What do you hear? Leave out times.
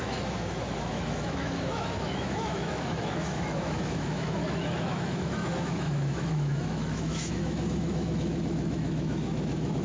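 Engine of a Lamborghini Countach-style supercar running steadily at low revs, heard close up, with a few sharp cracks over the engine note.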